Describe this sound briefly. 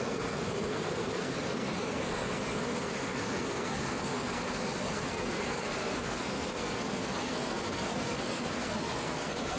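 Small waterfall pouring into a stream pool.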